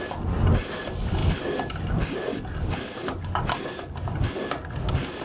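Hand bike pump worked in steady repeated strokes, pushing air through the hole in a metal can to flush out the exhaust fumes of a failed ignition and refill it with fresh air.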